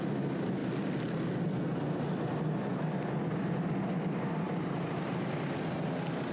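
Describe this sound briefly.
A pack of quarter midget race cars with small single-cylinder Honda 160 four-stroke engines, running together as a loud, steady buzzing drone while they circle the track in a tight formation.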